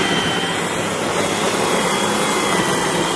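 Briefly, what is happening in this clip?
Corded electric string trimmer running with a steady high whine as its spinning line cuts through tall grass.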